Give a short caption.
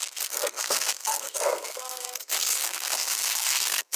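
Dry leaves and twigs crackling and rustling right against a phone's microphone lying on the ground.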